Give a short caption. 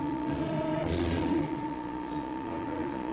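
Hydraulic press brake running with a steady hum, broken now and then by sharp knocks and clanks as sheet steel is handled and bent in it.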